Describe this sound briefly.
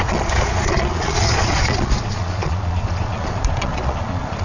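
Compressed-air blow gun hissing in two short blasts, blowing residual oil out from around a glow plug well in an open diesel cylinder head, over a steady low hum.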